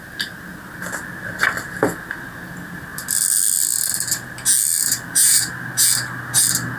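A few light clicks of small parts being handled, then a hot glue gun's trigger being squeezed as its feed mechanism pushes the glue stick through: one long scratchy burst about three seconds in, then four short ones in quick succession.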